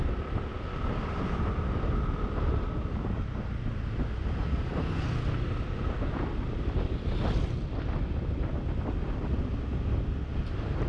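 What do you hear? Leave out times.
Wind buffeting the microphone of a moving bike, a dense steady rumble, with the noise of the ride and the road underneath.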